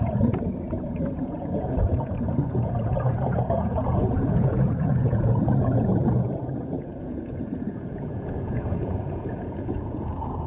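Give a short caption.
Muffled underwater noise picked up by an underwater camera.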